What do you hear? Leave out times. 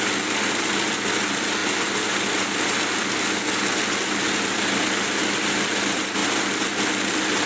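16-spindle high-speed braiding machine running steadily: a continuous mechanical noise with a few faint steady hum tones underneath.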